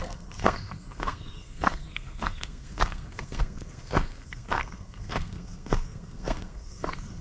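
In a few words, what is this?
footsteps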